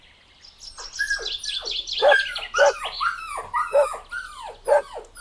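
Puppies yelping: a quick run of short yelps, each sliding down in pitch, about two to three a second, starting about a second in.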